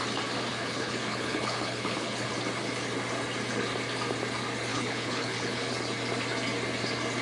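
Water running steadily through a 180-gallon reef aquarium's circulation, with a steady low hum from its pumps.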